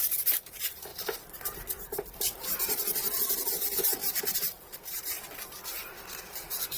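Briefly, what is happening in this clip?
Abrasive pad rubbing back and forth on a hammer's wooden handle, in spells with short pauses.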